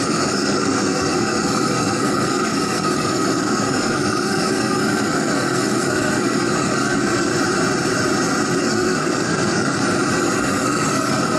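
A steady, loud roar of noise that holds even throughout, with no beat and no changes in pitch.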